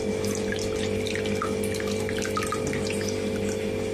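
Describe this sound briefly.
Sweetened saffron milk pouring from a pan into a bowl over soft paneer discs, with small drips and splashes. A steady hum runs underneath.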